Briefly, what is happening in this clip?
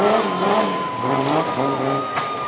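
Jeep Cherokee's engine revving up and dropping back again and again as the truck is driven hard over a rough dirt course, with a few sharp knocks and bangs late on.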